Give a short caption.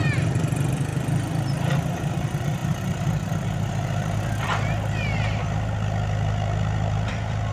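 Diesel engines of a Komatsu PC78UU mini excavator and a dump truck running steadily while the excavator digs and loads dirt.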